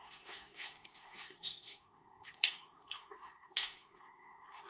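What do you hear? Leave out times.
Crab leg shells being cracked and snapped apart by hand: sharp, irregular cracks and crunches in quick clusters, with wet chewing and sucking as the meat is eaten.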